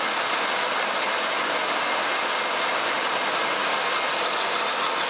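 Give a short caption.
American Pacemaker engine lathe rough-cutting a spinning steel disc with a carbide insert, the tool feeding in across the face and throwing off chips.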